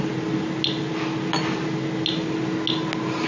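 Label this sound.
Geiger counter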